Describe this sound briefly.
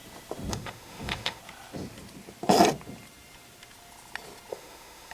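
Small plastic clicks and knocks as agitator dogs are handled and pressed into the slots of a washing machine agitator's cam.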